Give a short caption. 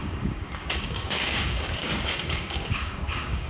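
Metal bangles being handled, clinking against one another and a glass tabletop in scattered sharp knocks.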